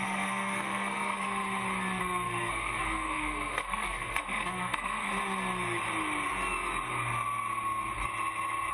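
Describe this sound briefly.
A Porsche race car's flat-six engine at full throttle, heard from inside the cockpit.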